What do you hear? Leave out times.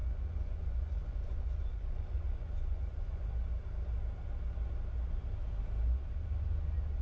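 Piaggio Porter minivan's engine running steadily, a low rumble heard from inside the cab.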